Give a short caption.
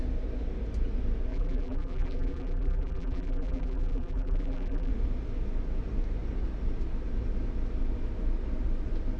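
Combine harvester running under load while harvesting wheat, heard from inside the cab: a steady machine drone with several even low hums.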